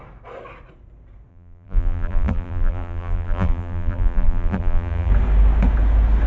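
A knife slicing raw chicken breast on a wooden chopping board, a few soft cuts. About one and a half seconds in it switches abruptly to loud rain with wind rumbling on the microphone, and a sharp tick about once a second.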